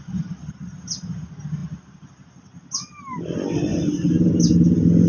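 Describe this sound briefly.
A motor vehicle engine running, with a low rumble that fades.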